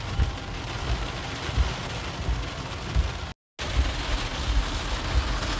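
Heavy rain falling on a car's roof and windshield, heard from inside the car as a steady hiss with low rumbling underneath. The sound drops out for a moment a little past halfway.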